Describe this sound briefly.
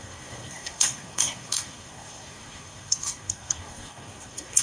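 Peanut shells being cracked open by hand: a scattered series of short, sharp snaps and clicks.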